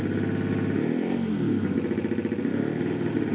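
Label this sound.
motorcycle engine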